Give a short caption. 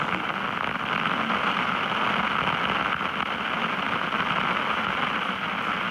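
Contact-mic recording of a large handmade stylus dragged through snow and ice, played back over loudspeakers: a steady, crackly scraping noise carrying the snow crystals and cracks in the ice.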